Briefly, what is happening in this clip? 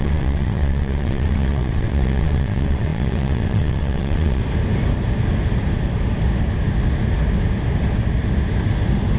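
Steady cabin noise inside an Embraer 170 airliner on approach: the even rush of airflow and the wing-mounted General Electric CF34 turbofan engines running, heaviest in the low rumble.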